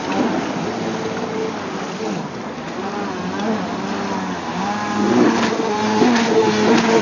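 Yamaha WaveBlaster jet ski's two-stroke engine revving, its pitch sliding up and down under the hiss of spray. From about four and a half seconds in it gets louder and jumps between steady pitches in quick steps.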